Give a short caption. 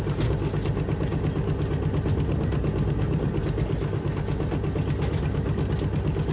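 Fishing boat's engine running steadily at sea, a loud low hum with a fine rapid throb, with a few sharp clicks or knocks here and there.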